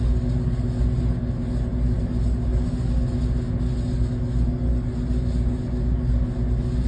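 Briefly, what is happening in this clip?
Steady low hum and rumble of a running engine, unchanging throughout.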